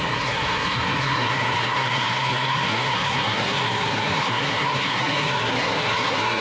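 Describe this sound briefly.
Cummins ISM diesel engine of a 2007 International 9200i truck tractor running as the truck drives past and moves away.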